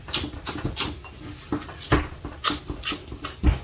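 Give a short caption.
Gloved hands pressing and patting soft pastry dough in a porcelain bowl: a string of irregular short thuds and knocks.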